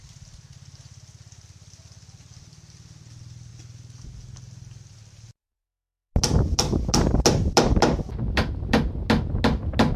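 A faint steady low hum at first. Then, after a brief cut to silence, loud, sharp strikes of a hand tool on the boat's wooden hull, about four a second.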